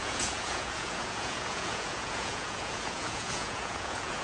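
Heavy rain falling steadily, an even hiss, with one small tap about half a second in.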